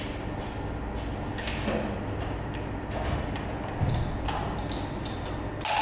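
Light plastic clicks and handling noises from endotracheal tube and syringe, then a short, louder plastic rustle near the end as a stylet is picked up.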